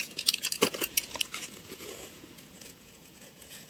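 Scissors snipping through tape-covered paper, with crinkling as the laminated cutout is handled: a quick run of crisp snips and crackles in the first second and a half, then quieter.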